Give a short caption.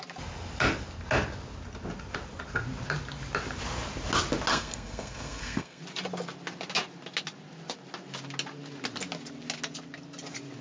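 Irregular clicks, taps and knocks of hard plastic and small metal parts as a Honda PCX 125's plastic rear body cowl and tail-light housing are handled.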